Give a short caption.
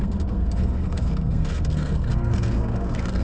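Paper burger wrapper rustling and crinkling, with chewing, as a burger is eaten over a steady low hum inside the car.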